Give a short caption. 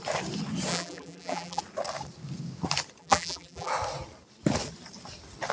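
Footsteps of a hiker walking down a rocky, gravelly mountain trail: an irregular run of crunches and scuffs. A few louder low rumbles come through.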